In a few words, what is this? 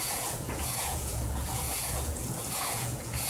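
hair rubbing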